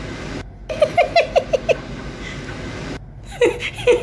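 A woman's high-pitched giggling: a quick run of short notes about six a second, starting about a second in after an abrupt cut, then two shorter laughs near the end.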